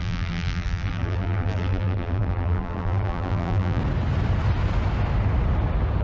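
Long, steady low rumble of a nuclear explosion, heavy in the bass with a hiss above it.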